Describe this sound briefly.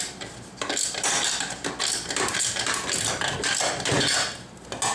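Parts of an Alvin swing-arm lamp head and shade being handled and fitted together by hand: irregular clicks, knocks and rattles.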